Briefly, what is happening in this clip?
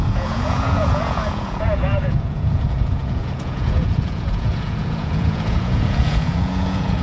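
Small engine of a motorised hang-glider trike running as it taxis, its pitch rising and falling several times as the throttle is opened and closed.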